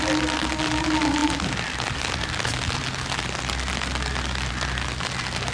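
Light rain pattering, with many scattered drop ticks. A faint steady hum with a couple of overtones runs underneath and fades out about one and a half seconds in.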